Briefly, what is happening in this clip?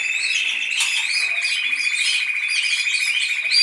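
Songbird singing: quick runs of high chirps that sweep downward, repeated in bursts.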